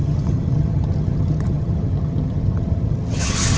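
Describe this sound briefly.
Clothing rustling as a car seat belt is pulled across and handled, with several sharp clicks, over a steady low hum in the car cabin.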